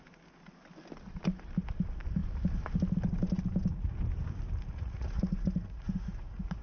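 Mountain bike riding over rough trail: quick, uneven knocking and rattling from the bike, joined about a second in by a low rumble of tyre and wind noise.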